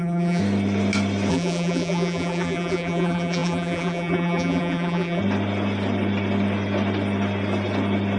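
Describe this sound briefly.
Electrolux Time Manager front-loading washing machine running its wash cycle with no drum movement, its faulty state.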